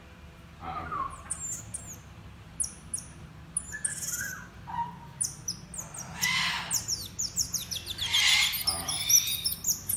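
Small pet monkey giving rapid, very high-pitched chirps that fall in pitch, in quick runs that grow busier after the first few seconds. Two short hiss-like noises come at about six and eight seconds.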